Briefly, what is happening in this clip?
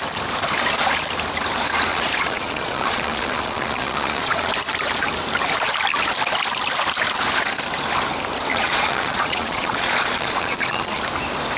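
Small lake waves lapping and splashing irregularly against the shore.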